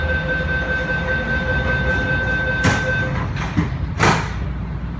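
Door-closing warning tone on an MTR East Rail line MLR train, a steady high tone for about three seconds, then the sliding saloon doors shut: a couple of knocks and a loud thud about four seconds in as the door leaves meet.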